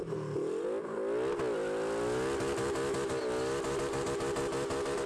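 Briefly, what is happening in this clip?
Modified car engine at high revs.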